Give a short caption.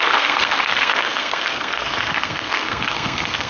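Mountain bike riding over a gravel and dirt trail: a steady crackling crunch of tyres on loose stones, with scattered clicks and rattles.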